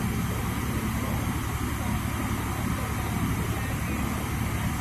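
Diesel engines of a Swaraj 855 and a Sonalika DI 55 tractor running hard under load as the two pull against each other in a tug-of-war: a steady low rumble with a fast firing beat.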